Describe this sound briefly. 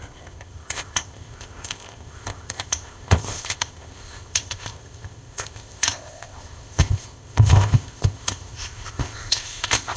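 Irregular metal clinks, taps and knocks as tools and parts are handled against a brake-lathe disk feed gearbox during assembly, with hex-key work on its housing bolts and a few short scrapes.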